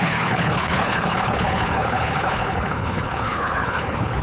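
Union Pacific 844, a 4-8-4 steam locomotive, approaching with a steady, noisy rumble from its exhaust and running gear. A faint steady tone sits under it, and a few short falling chirps come in near the end.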